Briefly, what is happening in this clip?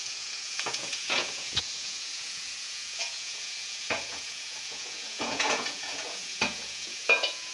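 Julienned carrots, beans, onion and chillies sizzling steadily in oil in an aluminium kadai.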